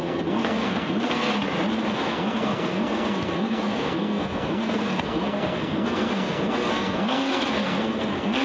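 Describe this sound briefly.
A supercar engine revved over and over in quick blips.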